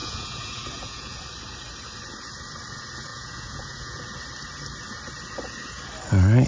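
A steady, high-pitched chorus of insects chirring in the pasture, with a short spoken word near the end.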